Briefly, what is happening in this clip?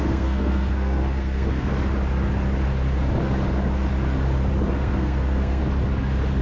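Outboard motor of a Trophy 1802 boat running at a steady cruising speed, a constant low hum, with water rushing and splashing along the hull and wind on the microphone.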